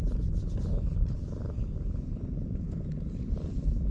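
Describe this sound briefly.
Tortoiseshell cat purring steadily while its head is stroked.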